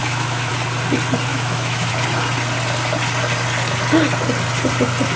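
Bathroom sink faucet running in a steady stream into the basin, with a few faint slurps of someone drinking from the stream from about four seconds in.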